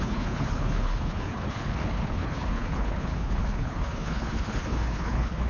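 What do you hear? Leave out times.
City road traffic: cars and buses running past with a steady low rumble of engines and tyres.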